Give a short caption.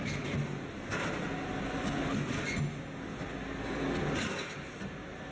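Roll forming machine running as a steel sheet feeds through its rollers into a step roof-tile profile: a steady mechanical rumble and hum with a few clanks.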